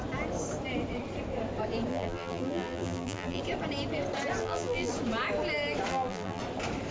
A walk in Maastricht. People walking quietly in the very commercial street of Maastricht. Bells ringing on Markt.
Maastricht, Netherlands, 20 October 2018, 15:00